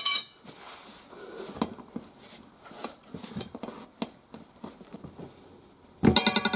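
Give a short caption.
Steel tire levers and a new tire being worked onto an aluminium motorcycle wheel rim: scattered metal clinks and knocks.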